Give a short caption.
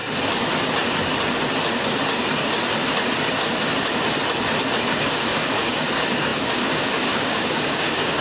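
Heidelberg SORMZ two-colour offset press running at production speed: a loud, steady mechanical clatter of rollers, grippers and sheet feed.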